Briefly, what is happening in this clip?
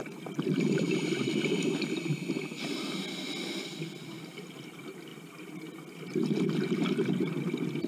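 Scuba diver breathing through a regulator underwater.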